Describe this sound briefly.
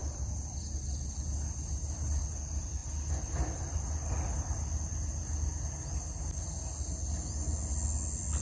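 Wind buffeting the microphone as an uneven low rumble.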